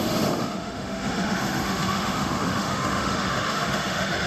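A steady engine rumble with an even wash of noise over it.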